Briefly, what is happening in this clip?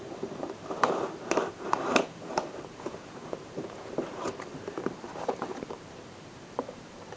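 A toy's clear plastic and cardboard window box being handled and opened.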